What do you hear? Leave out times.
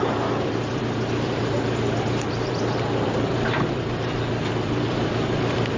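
Minibus engine idling steadily, with a few short light knocks, likely from the sliding door and from passengers getting in.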